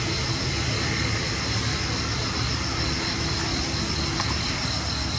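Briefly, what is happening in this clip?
Steady outdoor background noise.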